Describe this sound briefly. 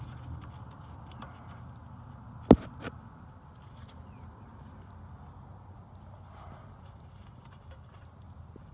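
Gloved hands handling wiring under the truck.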